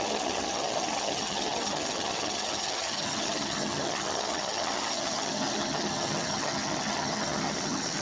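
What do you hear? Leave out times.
Saab 340 turboprop airliner taxiing close by, both engines running steadily: an even propeller drone with a thin, high turbine whine above it.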